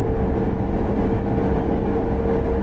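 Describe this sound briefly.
JR Central 315 series electric train running at speed, heard from inside a motor car: a steady rumble of wheels on rail, with the hum of its Toshiba hybrid SiC VVVF-driven traction motors.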